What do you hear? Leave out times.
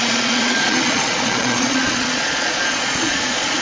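Vacuum cleaner running steadily over carpet, a continuous motor whine and rush of air whose low hum swells and fades a little as it is moved about.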